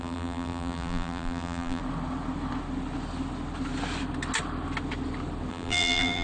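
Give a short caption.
2001 Mercedes-Benz SL500's power retractable hardtop operating: the side windows drop and an electric-hydraulic whine runs, broken by a series of sharp clunks from the roof and deck-lid latches, with a short beep early on. The engine idles steadily underneath.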